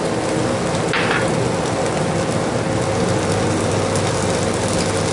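Potato, onion and tomato curry sizzling steadily in a kadai, with one brief sharper sound about a second in.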